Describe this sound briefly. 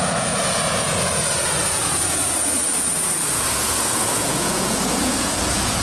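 Lockheed C-130 Hercules' four turboprop engines growing louder as the aircraft comes in low on approach.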